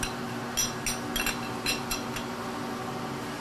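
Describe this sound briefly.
Wrench working the clamp bolts on a milling machine's universal head: scattered metallic clicks and clinks as the head is tightened down.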